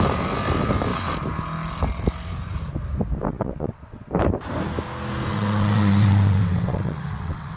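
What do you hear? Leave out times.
Audi RS4 B8's 4.2-litre V8 through a custom straight-pipe exhaust with the flaps open: revved at standstill in three or four short blips, each with a sharp crack.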